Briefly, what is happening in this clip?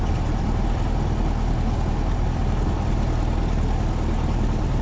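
Cessna 172's piston engine and propeller running steadily, heard loud inside the small cabin, with a deep steady hum.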